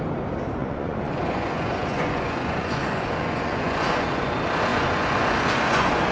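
Steady traffic noise, a dense rumble and hiss that swells somewhat louder in the second half.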